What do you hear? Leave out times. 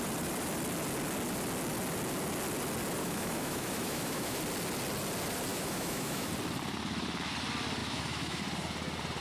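UH-60 Black Hawk helicopter with its rotor turning and its turboshaft engines running: a steady rush of rotor and engine noise.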